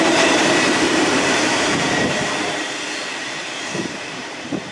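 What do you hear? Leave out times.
Freight train of autorack cars rolling past close by: steady loud rumble of steel wheels on rail with a steady hum.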